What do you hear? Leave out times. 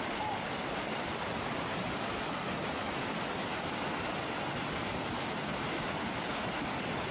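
A hot volcanic mudflow (lahar) of ash, rock and water rushing down its channel, giving a steady, unbroken rushing noise.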